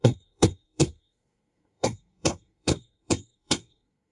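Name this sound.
hammering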